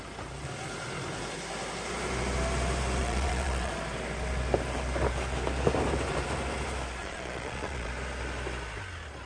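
4x4 engine running at low speed off-road, its note growing louder about two seconds in and falling away near the end. A few sharp knocks come around the middle.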